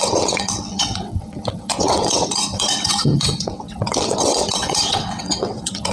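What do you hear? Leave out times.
Metal spoons clinking and scraping against ceramic bowls in quick, irregular strokes as two people eat fast, scraping up a thick stew.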